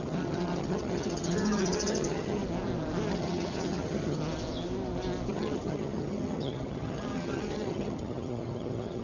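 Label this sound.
bee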